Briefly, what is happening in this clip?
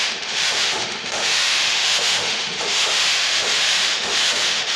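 Fireworks display: loud, continuous crackling and popping from many bursting aerial shells and crackling stars, with no break.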